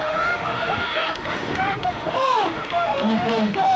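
Several voices of children and adults overlapping, calling out to one another, with one rising and falling call about two and a half seconds in.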